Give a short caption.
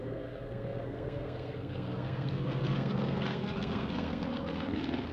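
Propellers and piston engines of two Van's RV-8 aerobatic aircraft droning as they fly a formation pass.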